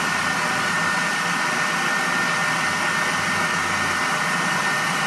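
Electric kitchen blender running at a steady speed, a constant motor whine over grinding noise.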